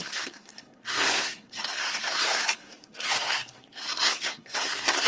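Clear plastic bagging crinkling as hands grip and pull at it, in about six short rustling bursts.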